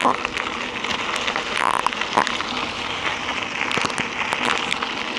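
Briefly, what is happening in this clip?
Mountain bike tyres rolling over a gravel road.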